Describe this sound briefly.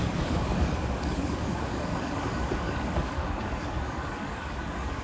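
Passenger coaches of a steam-hauled train rolling away along the track: a low rumble that slowly fades.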